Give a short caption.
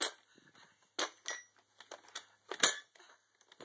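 Child's toy xylophone with coloured bars, struck irregularly by a baby's hand: scattered single hits and short clusters of bright ringing notes, with pauses between.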